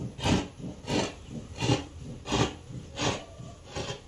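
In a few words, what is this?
scissors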